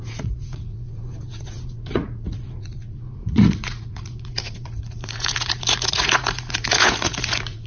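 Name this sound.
card pack wrapper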